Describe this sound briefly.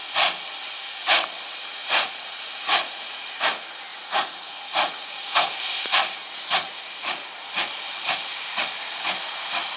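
GWR Manor-class 4-6-0 steam locomotive starting its train.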